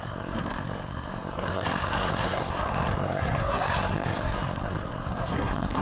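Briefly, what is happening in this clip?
Kobelco excavator's diesel engine running steadily as its demolition grapple tears into a wood-framed building.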